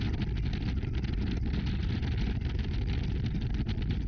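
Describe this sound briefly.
Powerboat running at a steady speed across open water: a loud, unbroken drone of engine and rushing noise, with the most weight in the low end and no change throughout.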